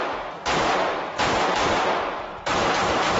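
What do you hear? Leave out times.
Unsuppressed Smith & Wesson M&P compact pistol being fired: a couple of single shots.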